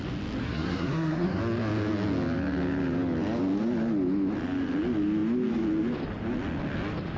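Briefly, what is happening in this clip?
A KTM 250 SX-F motocross bike's single-cylinder four-stroke engine heard from on board, revving hard and shifting, its pitch climbing and falling again and again as the rider accelerates and backs off.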